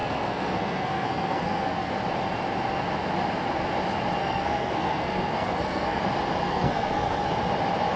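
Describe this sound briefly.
Nagoya Municipal Subway 3050 series train running steadily at speed through a tunnel: an even rumble of wheels on rail, with a steady whine over it.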